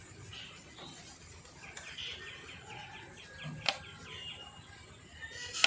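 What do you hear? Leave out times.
Cauliflower being cut into florets.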